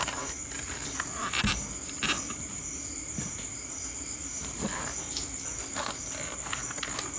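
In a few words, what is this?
cordless drill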